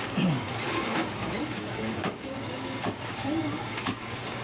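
Meat cleaver chopping through roast barbecue pork on a thick wooden chopping block: sharp single chops, about one a second.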